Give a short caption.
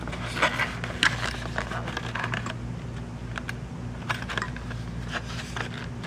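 Light, irregular clicks and crackles of a rigid clear plastic clamshell package being turned over in the hands, over a steady low hum.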